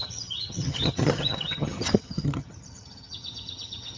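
Birds chirping: short falling chirps, then a rapid twittering trill near the end. A rustling noise with a sharp click about two seconds in sits alongside them, over a steady low hum.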